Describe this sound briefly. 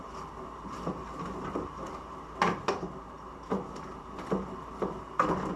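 A spoon stirring chicken feet in a large aluminium pot, scraping and knocking against the pot at irregular intervals.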